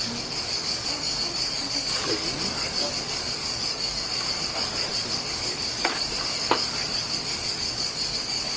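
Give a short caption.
Cicadas singing steadily in one continuous high-pitched buzz.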